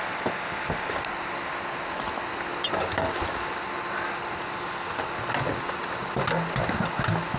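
Scattered knocks and clunks of gear and feet against an aluminium fishing boat, the loudest about three seconds in and a quick run of them near the end, over a steady rushing background.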